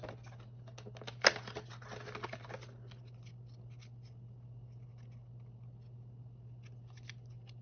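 Perforated cardboard door of an advent calendar being pushed in and torn open, crackling with one sharp snap about a second in, then sparse light clicks as a tiny plastic blister-packed toy is handled. A steady low hum runs underneath.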